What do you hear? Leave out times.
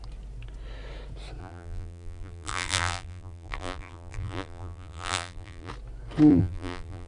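Crunching and chewing of crispy fried tempeh dipped in sambal, and bites of raw bird's eye chilies.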